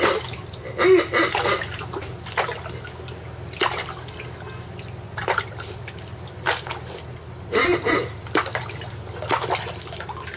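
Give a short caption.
A Jack Russell terrier puppy wading and splashing in the shallow water of a plastic paddling pool, biting at the water.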